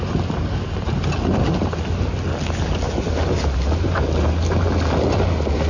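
A Nissan 4WD's engine running low and steady as it crawls over a rocky dirt track, with tyres crunching over loose stones and a few sharper knocks as rocks are crossed. Wind rushes over the microphone.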